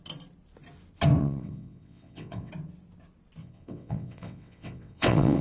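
Metal oven door of a wood-burning kitchen stove banging shut, two loud clangs about a second in and again near the end, each ringing briefly, with a few light clicks of the handle and latch between.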